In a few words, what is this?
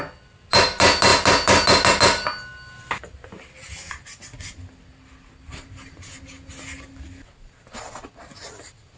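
hammer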